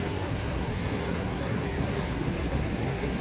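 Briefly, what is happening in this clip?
Steady rushing roar of the Niagara River's white-water rapids just above the falls.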